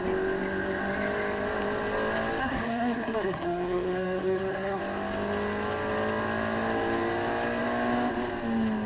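Citroën AX GTI's four-cylinder petrol engine, heard from inside the cabin, pulling hard through the gears on track: the pitch climbs steadily, drops with an upshift about three and a half seconds in, then climbs again, and dips once more near the end.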